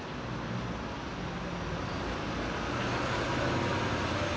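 Road traffic on a city street: a motor vehicle's engine and tyres passing close, swelling to its loudest about three to four seconds in.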